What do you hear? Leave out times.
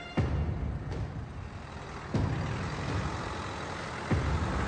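A Renault saloon car driving off and passing by.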